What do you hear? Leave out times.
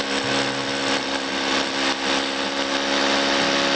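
Bosch GBH 3-28 DRE corded 800 W SDS-plus rotary hammer drilling into a concrete block, running steadily and loud without a break.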